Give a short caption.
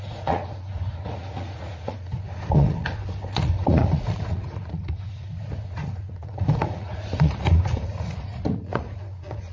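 Scattered knocks and clicks over a steady low hum.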